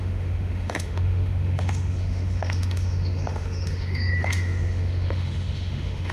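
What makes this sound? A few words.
high heels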